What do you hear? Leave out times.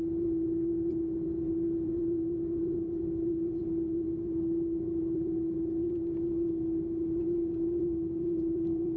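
Steady cabin drone inside an Airbus A330 airliner taxiing with its engines at low power: an unchanging hum over a low rumble.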